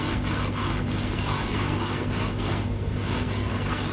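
Damp sponge rubbing lightly back and forth over acrylic-painted plastic wicker in short repeated strokes, a soft scrub test of whether the paint holds.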